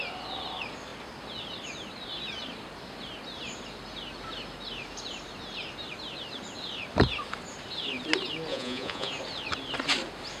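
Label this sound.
bird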